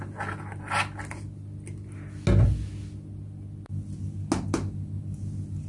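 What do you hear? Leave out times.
Small plastic slime jars and lids being handled: scattered clicks and knocks as a lid is twisted onto a clear jar and containers are set on a stone countertop.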